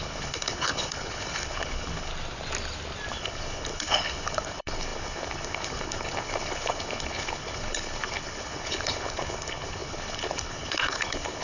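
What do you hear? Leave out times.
Soup being ladled from a steel pot into a ceramic bowl: liquid pouring, and a metal ladle clinking sharply against the pot and bowl many times.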